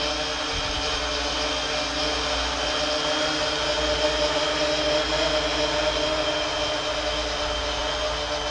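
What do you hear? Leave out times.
3DR IRIS quadcopter hovering in loiter mode: its four electric motors and propellers make a steady buzzing hum of several tones that waver slightly as it holds position, over a low rumbling noise.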